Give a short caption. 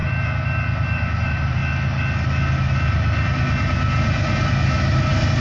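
Grade-crossing warning bells ringing steadily while a BNSF freight train approaches.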